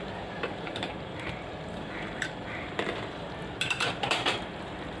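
Metal kitchen utensils clinking and rattling against the rim of an aluminium cooking pot: scattered single clicks, then a quick cluster of rattles about three and a half seconds in, over a steady background hiss.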